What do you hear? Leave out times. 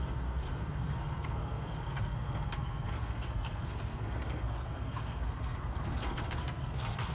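Caterpillar diesel engine of a 1986 Ford LTL 9000 truck running under way, heard from inside the cab as a steady low drone with cab rattle.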